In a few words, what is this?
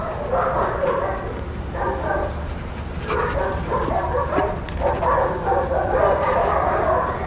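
dogs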